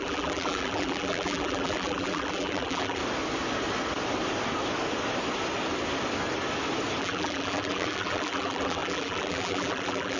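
Heavy rain falling steadily onto standing floodwater, an even, unbroken hiss.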